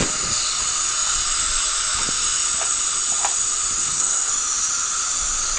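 Steady hiss from dental equipment, with a few faint clicks from instruments.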